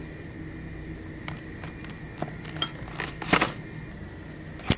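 Steady store background hum with a faint high tone, broken by a few light knocks and clatters, the loudest a little past three and a half seconds and near five seconds.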